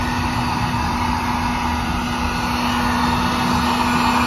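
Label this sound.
heat gun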